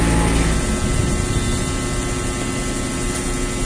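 Steady electrical mains hum with a faint hiss, easing slightly in level.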